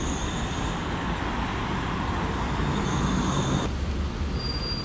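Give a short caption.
Diesel single-deck buses pulling away from a bus stop and passing, with the engine rumbling and general street traffic around them. The sound changes abruptly a few times.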